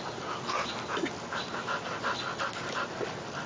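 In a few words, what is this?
panting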